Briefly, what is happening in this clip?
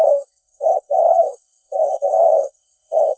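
Spotted dove cooing in short phrases of coos.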